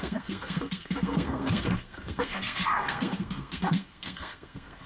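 A small dog pawing and scratching at a cardboard box: a run of quick scrapes and taps, with a short high whimper about halfway through.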